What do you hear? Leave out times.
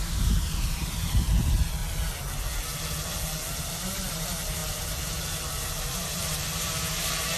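Quadcopter drone's propellers whining as it lifts off and hovers.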